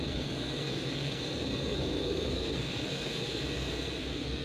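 Rushing airflow over an aerobatic glider's canopy heard inside the cockpit: a steady hiss over a low rumble, with no engine, fading a little near the end as the glider goes inverted.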